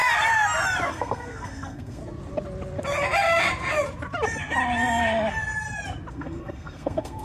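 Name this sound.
rooster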